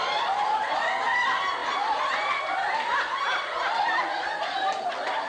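Audience of older people laughing and chattering, many voices overlapping.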